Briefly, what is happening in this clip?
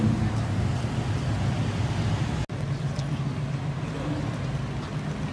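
Lamborghini V12 engine rumbling steadily at low speed as the car pulls away.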